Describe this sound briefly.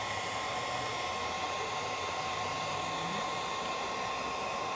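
Steady machine noise: an even rushing hiss with a constant high-pitched whine, like a motor or blower running, with faint voices underneath.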